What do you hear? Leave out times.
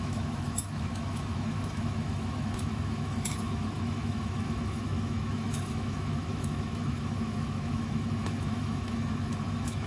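Clay pot of soup simmering on the stove: a steady low rumble, with a few light clinks against the pot.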